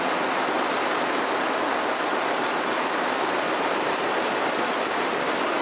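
Steady mechanical noise of automatic silk-reeling machinery running, a continuous dense din with no distinct beat.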